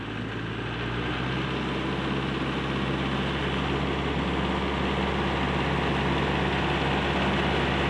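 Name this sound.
tractor engine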